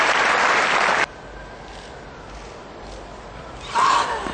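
Crowd applause on the grass court cuts off abruptly about a second in. Quiet court ambience follows, then near the end a single sharp racket strike on a tennis ball, with fainter knocks after it.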